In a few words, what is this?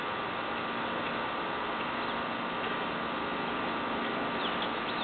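birds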